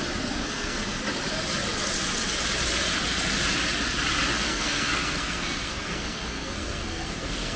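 Steady city street noise: passing traffic with a low engine rumble and a continuous hiss.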